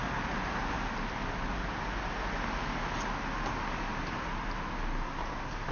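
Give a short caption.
Street traffic noise, a steady rumble of road vehicles.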